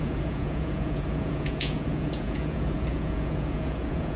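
Plastic candy wrapper crinkling between fingers as a piece of candy is unwrapped: a few short, sharp crackles, the loudest just under two seconds in, over a steady low hum.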